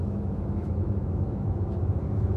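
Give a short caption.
Low, steady rumbling drone from a film's ambient soundtrack, holding without change.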